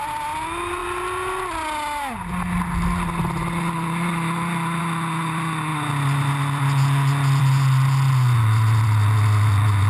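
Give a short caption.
XTM X-Terminator2 nitro RC buggy's two-stroke glow engine, heard from a camera mounted right behind it, revving up and down again and again while driven.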